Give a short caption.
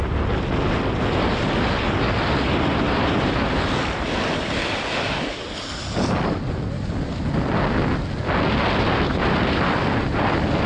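Wind buffeting the microphone during a fast descent on a groomed ski slope, mixed with the hiss and scrape of the board or skis sliding over packed snow.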